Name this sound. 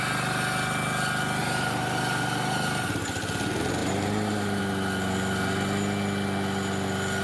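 lawn mower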